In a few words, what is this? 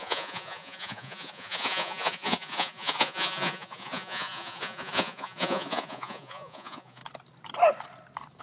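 dog chewing ice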